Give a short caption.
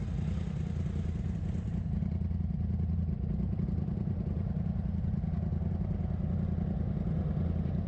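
Side-by-side UTV engine, heard from inside the cab. It runs at a steady low idle.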